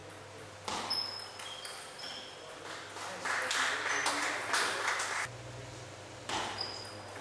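Table tennis ball being hit back and forth in a rally, sharp ringing pings off the bats and table. A few hits come about half a second in and more near the end, with a murmur of voices between them and a steady low hum in the hall.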